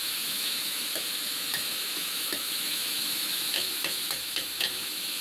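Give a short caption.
Fatty meats and cubes of pork leg searing in oil in a large plow-disc pan over a hot wood fire, a steady sizzle broken by sharp clicks and scrapes of a spatula against the metal as the meat is stirred.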